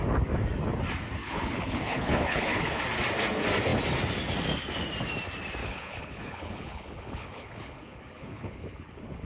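A-10 Thunderbolt II's twin General Electric TF34 turbofans in a display flyby: a loud jet rush with a high whine that falls steadily in pitch as the jet passes, about three seconds in, then fades away.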